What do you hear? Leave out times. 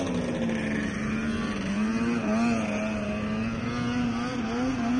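Snowmobile engine running at high revs as the sled skips across open water, a steady high note.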